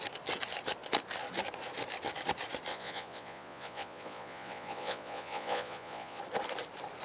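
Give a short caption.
A wooden stick scraping charred wood out of a fire-hollowed wooden bowl.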